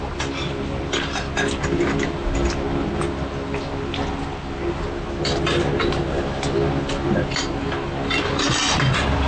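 Spoons and forks clinking and scraping on plates and foil serving trays during a meal, in scattered short clicks, with a louder scrape about nine seconds in. A steady low hum runs underneath.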